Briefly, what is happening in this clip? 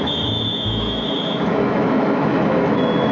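EMU500 electric commuter train standing at a platform, its onboard equipment running with a steady hum.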